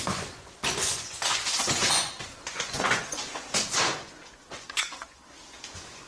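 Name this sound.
footsteps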